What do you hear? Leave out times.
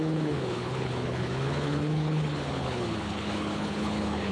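Jeep Wrangler's engine revving up and down as it pushes through deep swamp water.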